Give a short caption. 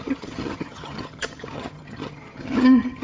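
Close-up chewing and crunching of a crisp, marshmallow-studded cereal, a run of small crunches.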